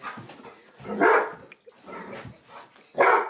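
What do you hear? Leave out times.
Golden retriever barking.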